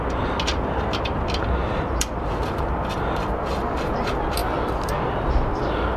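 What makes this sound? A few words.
background rumble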